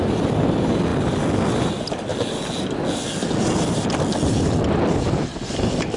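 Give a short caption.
BMX bike tyres rolling over smooth skatepark concrete.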